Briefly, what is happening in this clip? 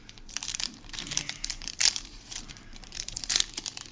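Foil wrapper of a Yu-Gi-Oh booster pack being torn open and crinkled by hand.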